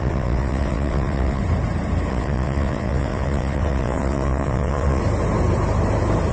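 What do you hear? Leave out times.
Tractor engine running steadily under load, driving a paddy thresher as rice sheaves are fed into its drum. A continuous low drone with a dense rushing noise over it.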